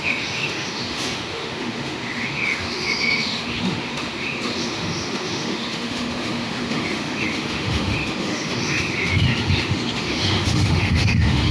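Birds chirping and twittering over a steady outdoor background hiss. From about two-thirds of the way in, low irregular rumbles grow louder.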